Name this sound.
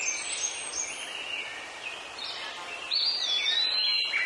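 birds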